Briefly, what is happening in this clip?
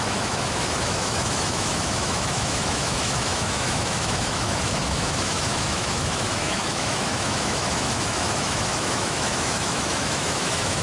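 Strong wind.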